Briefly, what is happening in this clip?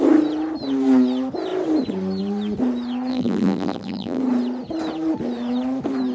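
A Cambodian ek, the bamboo humming bow of a khleng ek kite, whirled on a cord so the wind makes its string sing.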